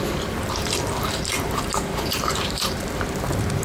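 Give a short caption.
Close-up eating sounds of a person biting kernels off an ear of Mexican street corn (elote) on the cob and chewing, with frequent irregular sharp crunching clicks and wet smacking.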